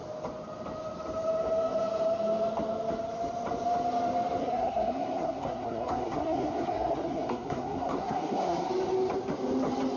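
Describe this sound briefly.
Kintetsu 23000 series Ise-Shima Liner electric train accelerating past the platform: a motor whine that rises slowly in pitch, with wheels clacking over the rail joints.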